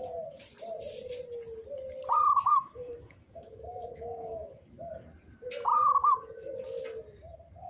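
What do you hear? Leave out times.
Zebra dove (perkutut) singing.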